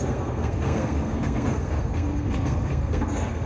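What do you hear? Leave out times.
Cabin noise of an Alexander Dennis Enviro500 MMC double-decker bus under way: the diesel engine and drivetrain drone.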